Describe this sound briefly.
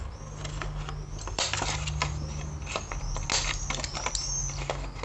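Old handheld corner-rounder punch clicking as it cuts rounded corners off scrapbook paper.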